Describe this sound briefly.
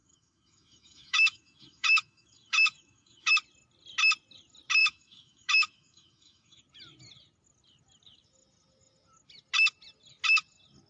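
Female grey francolin calling.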